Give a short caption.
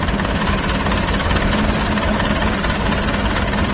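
Diesel tractor engines running steadily, the Escort 335 pushing under load against the other tractor's front tyre.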